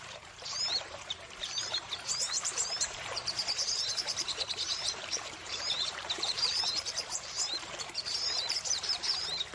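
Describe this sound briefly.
Rain falling and water pouring steadily, with a small songbird twittering in quick high chirps throughout.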